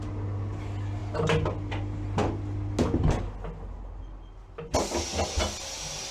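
A tyre-changing machine hums steadily, with several clunks, while its mount head works the tyre bead onto an alloy rim. The hum stops about two and a half seconds in. A couple of seconds later, compressed air starts hissing suddenly and keeps going.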